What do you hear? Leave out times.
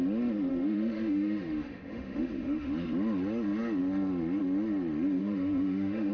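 2021 Kawasaki KX250X four-stroke 250 dirt bike engine under way, its revs rising and falling over and over as the throttle is worked.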